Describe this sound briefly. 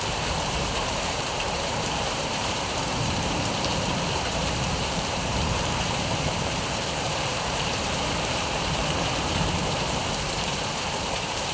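Steady heavy rain falling during a thunderstorm, an even hiss throughout.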